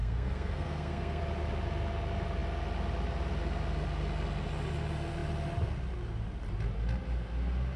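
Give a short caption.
Diesel engine of a Cat mini excavator running steadily under work.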